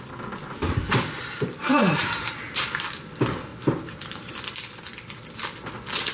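Foil wrapper of a Magic: The Gathering booster pack crinkling and tearing open by hand, in a string of short crackles and rips. About one and a half seconds in, a brief pitched sound falls in pitch and is the loudest moment.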